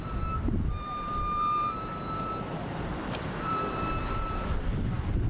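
A ground service vehicle's engine running with a steady low rumble, with held beeping tones coming and going at uneven intervals. Wind buffets the microphone.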